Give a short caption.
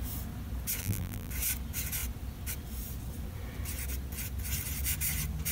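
Sharpie felt-tip marker writing on paper: a run of short, irregular scratchy strokes as words are written out, over a low steady room hum.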